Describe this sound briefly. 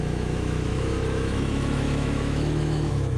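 Honda ATC 200M three-wheeler's single-cylinder four-stroke engine running under way along a rough trail, its pitch rising and falling with the throttle.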